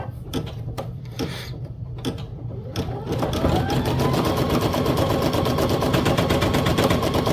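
Brother Innov-is NS1250E embroidery machine stitching in the hoop. After a few scattered clicks, it starts stitching about three seconds in, speeding up with a rising whine. It then runs steadily with a fast, even needle rhythm.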